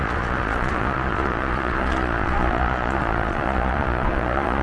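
Wind buffeting the microphone outdoors: a steady low rumble under an even hiss.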